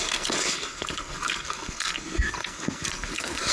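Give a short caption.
Eating by hand off banana leaves: scattered small clicks, taps and rustles of hands and a knife on leaves and bamboo.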